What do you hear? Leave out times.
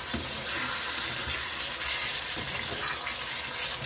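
Wooden spatula stirring and scraping chicken pieces and chopped tomatoes around a frying pan, with scattered clicks against the pan, over a steady frying sizzle.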